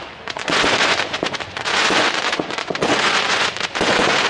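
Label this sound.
fireworks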